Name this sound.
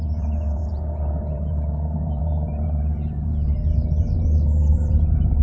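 birds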